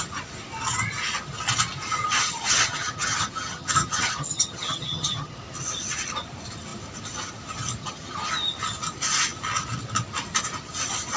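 Scissors cutting through stiff buckram: faint, irregular crisp snips with the scrape and rustle of the stiff cloth as it is cut along a curve.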